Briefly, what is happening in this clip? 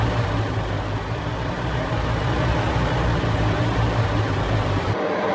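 Steady driving noise of a heavy semi-truck at highway speed: a low engine hum under an even rush of road and wind noise.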